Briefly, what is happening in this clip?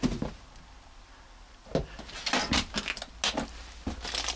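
Knocks, thuds and rattling clatter from someone moving about in a cellar.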